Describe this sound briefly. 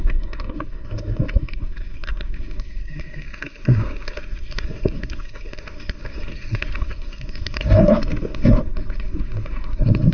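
Muffled underwater noise picked up by a camera in a waterproof housing: water moving around it, with frequent small clicks and knocks scattered through.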